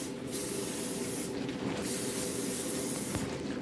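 Spray-tan sprayer hissing as tanning solution is sprayed onto bare skin, the hiss breaking off briefly three times, over a steady low hum.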